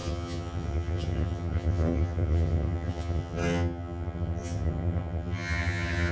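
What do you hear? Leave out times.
Keikyu 1000-series electric train standing at a station.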